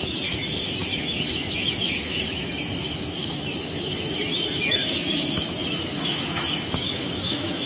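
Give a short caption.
Evening outdoor ambience: a steady high insect trill, pulsing fast at times, with scattered short bird chirps over a faint low background noise.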